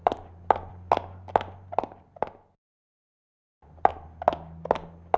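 Regular sharp knocks, a little over two a second, each with a short ringing tail, over a low steady hum. The knocks break off in a second of dead silence in the middle, then start again at the same pace.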